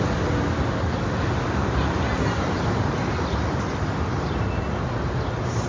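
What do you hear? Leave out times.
Outdoor background noise through the microphone during a silent pause: a steady low rumble with a few faint, short bird chirps.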